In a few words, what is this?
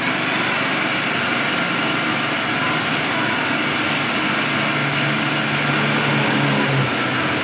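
lawnmower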